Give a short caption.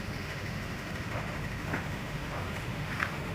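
Car engine idling, a faint steady low rumble heard from inside the car, with a few short faint high sounds over it.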